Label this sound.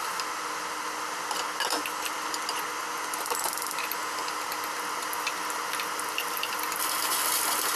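frying pan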